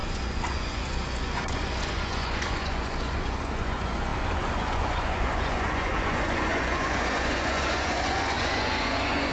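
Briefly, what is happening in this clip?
A car going by on the street.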